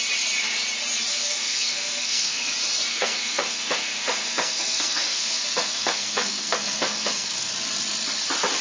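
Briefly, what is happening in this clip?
Handheld electric disc sander running and sanding a wood slab.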